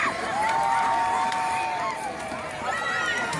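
Stadium crowd cheering and shouting, with many voices overlapping; about half a second in, one voice holds a long call for a second and a half.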